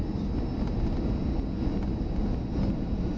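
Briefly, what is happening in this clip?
Airbus A320 cabin noise in flight on the approach: a steady low rumble of the engines and rushing air, heard through the cabin.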